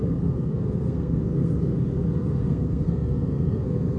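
Steady low rumble of an Airbus A319-114's engines and airflow, heard inside the passenger cabin while the airliner flies its approach.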